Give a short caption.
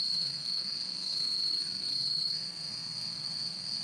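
Insects trilling in a steady, high-pitched, finely pulsing chorus.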